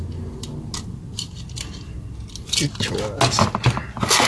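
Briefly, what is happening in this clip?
Small plastic electrical box and its wires being handled and pushed into place: scattered clicks and rustles.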